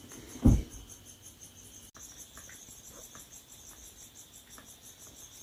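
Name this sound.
cat landing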